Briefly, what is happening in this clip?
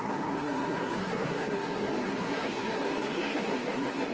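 Freight train passing close by.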